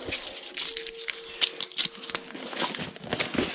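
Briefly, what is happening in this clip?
Gear being handled and packed into a fabric backpack: fabric rustling and crinkling with a string of sharp clicks and knocks.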